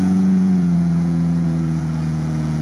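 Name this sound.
UAZ engine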